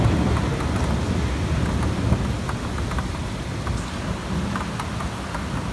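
Thunder rumbling, rising sharply at the start and slowly fading over several seconds, over steady rain with drops tapping close by.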